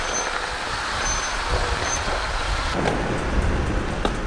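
Off-road vehicle's engine running at low speed on a rocky trail. The low rumble grows louder about three seconds in, and a single sharp knock comes near the end.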